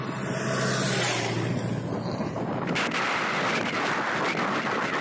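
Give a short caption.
Wind buffeting the microphone on a moving motorcycle.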